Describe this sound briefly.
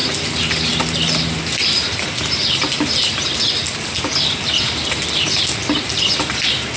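Rain falling onto a wet concrete patio and potted plants: irregular drops and drips tapping, over a steady low hum.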